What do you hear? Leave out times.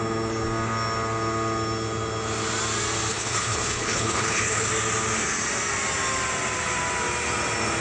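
A corded electric saw runs continuously as it cuts through a whole yellowfin tuna. Its motor tone shifts in pitch as the blade works through the fish.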